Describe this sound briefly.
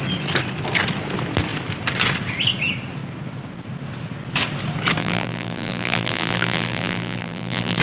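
Dry bamboo leaves and twigs rustling and crackling in irregular bursts as they are handled and pushed into the leaf litter around a ground snare.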